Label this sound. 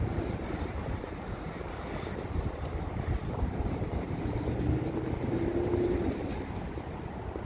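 traffic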